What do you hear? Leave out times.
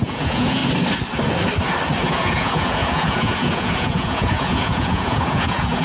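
A passenger train running at speed, heard from inside the coach by an open window: wheels clattering over the rails with rushing air.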